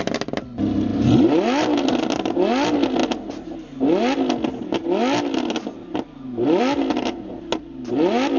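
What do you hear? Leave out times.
Lamborghini Huracán LP610-4's naturally aspirated V10 being free-revved through an Fi Exhaust valvetronic catback exhaust.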